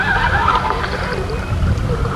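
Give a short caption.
Bass boat's bow-mounted electric trolling motor humming steadily on calm water.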